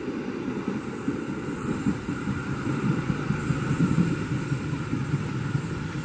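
A passenger train's coaches rolling away on the rails: a steady rumble of wheels on track that slowly fades as the train recedes.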